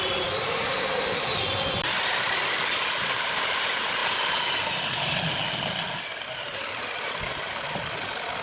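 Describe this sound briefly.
Electric mitre saw running and cutting through wooden blocks, its motor whine dipping and recovering under load several times.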